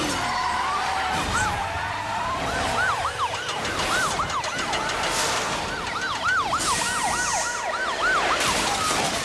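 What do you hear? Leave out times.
Police car sirens yelping fast over car engines and road noise in a chase soundtrack.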